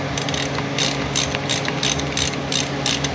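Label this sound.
ratchet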